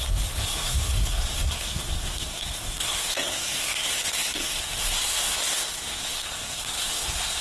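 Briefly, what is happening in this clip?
Sausage sizzling on a steel grill grate over hot embers, a steady hiss of frying fat.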